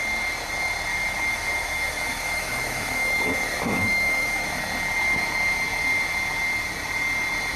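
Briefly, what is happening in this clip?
Electric 700-size RC helicopter (Assault 700) flying at a low head speed of around 1100 RPM: a steady high-pitched whine over the rotor blades' whoosh.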